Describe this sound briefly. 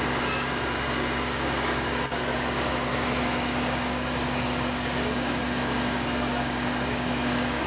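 Fire engine aerial platform truck's diesel engine running steadily with a constant hum, powering the raised boom's hydraulics.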